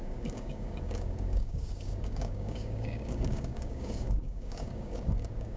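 A car driving slowly over wet pavement, heard from inside the cabin: a steady low engine and road rumble with scattered light clicks, and a few thumps as it goes over bumps, the loudest about four seconds in.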